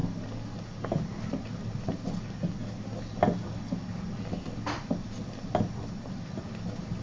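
Spatula stirring hot milk in a steel pot as lemon juice curdles it into chhana, knocking against the pot's side every second or so, over a steady low hum.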